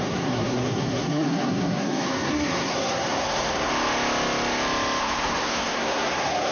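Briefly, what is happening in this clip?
Carbureted 540 cubic-inch big-block V8 running on an engine dyno.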